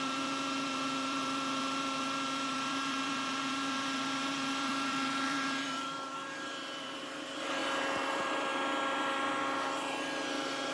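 Food processor motor running steadily, blending milk and ice cream into a milkshake: a steady whine over a hiss, dipping briefly about six seconds in.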